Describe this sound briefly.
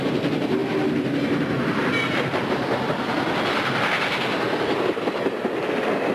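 Steam train running, a steady rushing rumble.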